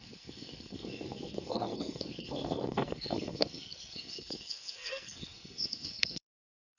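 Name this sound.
wind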